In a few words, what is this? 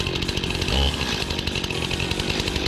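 chainsaw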